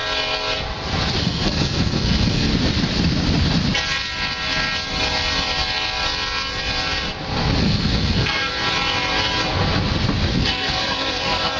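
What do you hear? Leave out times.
Freight train rolling slowly past close by, while the lead locomotive's horn sounds in the distance.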